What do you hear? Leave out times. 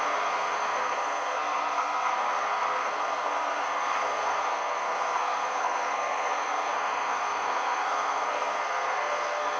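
Hoover Quattro Powerjet AE140 washing machine on its fast spin, a loud, steady roar with several held whining tones. The drum bearings are broken.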